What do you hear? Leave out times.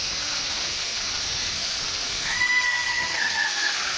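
Waterfall's rushing water, a loud steady roar of falling water.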